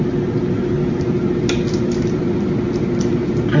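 Steady low room hum with a constant tone, and one faint click a little before halfway.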